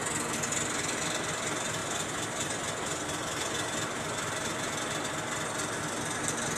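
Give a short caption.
A large engine running steadily with a fast, even rhythm.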